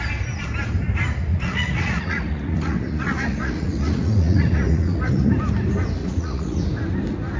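A flock of geese honking, many short calls overlapping one another, over a steady low rumble.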